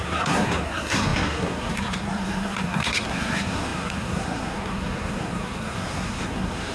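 A steady low mechanical hum, with a few short sharp clicks and rustles about half a second, one second and three seconds in.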